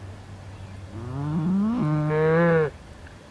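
A cow mooing once, a single call nearly two seconds long that rises in pitch, then holds steady and stops abruptly.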